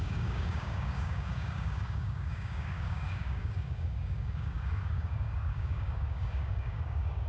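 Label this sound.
aircraft engine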